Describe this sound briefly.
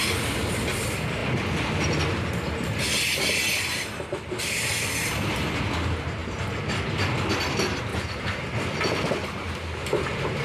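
Freight train of covered hopper wagons rolling past close by: steady wheel rumble and clatter over the rail joints, with stretches of high wheel squeal.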